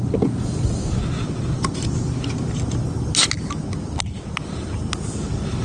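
A few light clicks and knocks from hands handling gear in a kayak, over a low rumble. The sharpest come about three to four seconds in.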